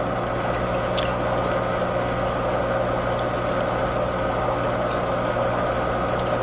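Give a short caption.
Saltwater aquarium pump and water circulation running: a steady hum under an even wash of moving water.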